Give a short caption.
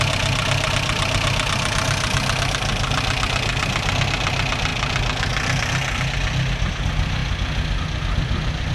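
Vintage MG's twin-carburettor engine idling steadily at about 1,000 rpm.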